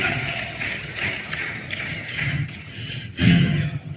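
Low room tone, then near the end a single short breath, a sigh-like exhale, into a handheld microphone held close to the mouth.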